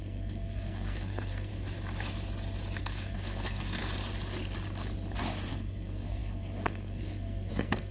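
Irregular scraping and crunching of a plastic spinner sled scooted over wet, slushy pavement and snow, over a steady hiss, with a few sharper scrapes about five seconds in and near the end.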